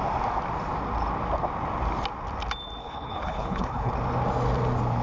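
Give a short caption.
Steady rush of wind and road noise from a bicycle riding at speed, with motor traffic running on the bridge lanes alongside.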